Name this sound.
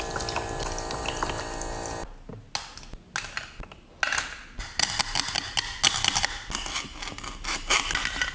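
toy kitchen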